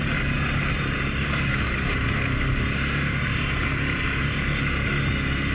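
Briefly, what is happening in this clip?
Can-Am Outlander 450 L ATV's single-cylinder engine running under throttle while riding, with tyre and wind noise.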